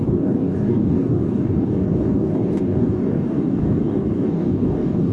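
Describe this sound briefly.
Cabin noise inside a Sukhoi Superjet 100 climbing after takeoff: its SaM146 turbofan engines and the airflow make a constant low rumble, with a faint steady tone running through it.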